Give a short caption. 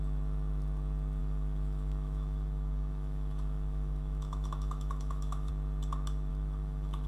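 A steady low electrical hum.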